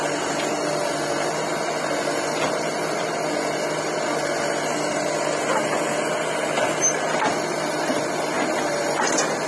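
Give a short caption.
Diesel engines of a tractor and a JCB 3DX backhoe loader running with a steady drone.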